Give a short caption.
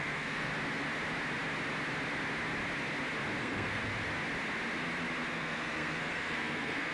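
Quadcopter's electric motors and propellers buzzing steadily in flight, heard close up through the onboard camera, with a strong hiss over the top. The motor tones waver a little as the throttle changes.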